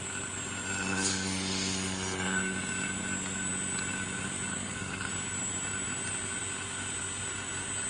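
Steady machine hum from a phone-screen separator workstation. About a second in, a brief hissing rush lasts about a second.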